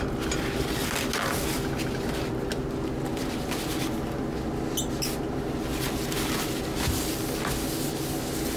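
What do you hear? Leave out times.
Skillet of ground venison cooking on the stove with faint crackling over a steady hum. A few sharp clinks of a utensil on the cookware come early.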